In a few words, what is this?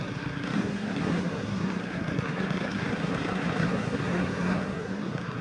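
model airplane engine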